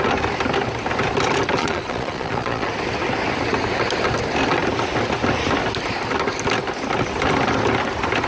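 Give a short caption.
Bicycle being ridden: a constant clatter of rattles and clicks over a steady hum.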